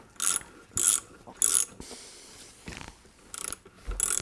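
Hand ratchet clicking in short bursts, about one stroke every half second, as a nut is tightened down on a battery cable terminal. The strokes pause for a second or so in the middle, then resume near the end.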